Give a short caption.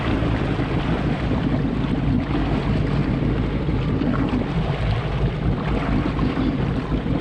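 Jet ski engine running steadily at low throttle.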